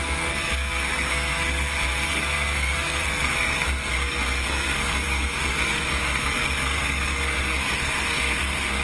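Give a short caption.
Weight-shift microlight trike's engine and propeller running steadily in cruising flight, under a steady rush of air.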